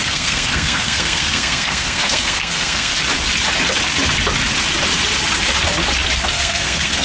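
Heavy rain mixed with small hail falling onto a wet concrete walkway, a steady dense downpour with many small sharp hits throughout.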